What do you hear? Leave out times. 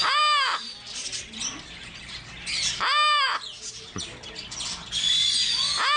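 Yellow-naped Amazon parrot cawing.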